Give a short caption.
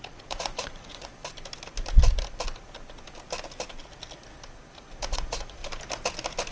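Typing on a computer keyboard in irregular bursts of keystrokes, as an instant-message reply is written.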